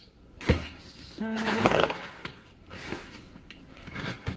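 Cardboard shipping box being cut open with a box cutter and handled: a sharp click less than a second in, then scraping and rustling of cardboard and packing tape, with scattered small clicks.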